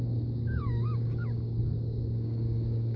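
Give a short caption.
German shorthaired pointer puppy whimpering in high, wavering cries.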